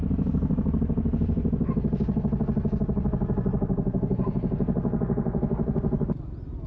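Paramotor engine and propeller running at power, a steady droning note with a fast rhythmic pulsing. About six seconds in it drops suddenly to a quieter, lower hum.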